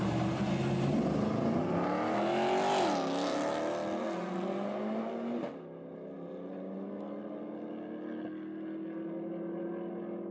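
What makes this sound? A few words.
car engines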